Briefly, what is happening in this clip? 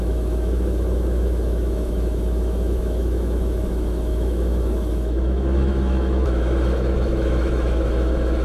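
Genie S-40 boom lift's engine running steadily under hydraulic load as the boom is raised, with a steady whine over the engine drone.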